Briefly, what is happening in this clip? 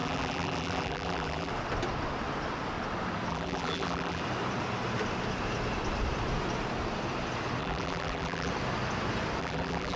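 A line of tow trucks driving past one after another: a steady blend of truck engines and tyre noise, with a low hum throughout and a few brief clicks.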